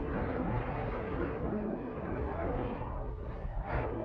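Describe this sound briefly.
Wind buffeting the microphone of a high-altitude balloon payload camera as it falls under its parachute after the balloon burst. It is a loud, gusting rush that never lets up.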